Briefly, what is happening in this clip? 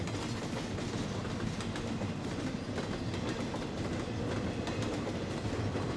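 Freight train of double-stack container well cars rolling steadily past over jointed rail, the wheels clicking over the rail joints under a continuous low rumble.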